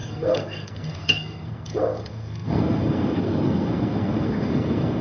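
A few clinks of cutlery on plates and dishes, then, from about halfway through, a steady city background hum.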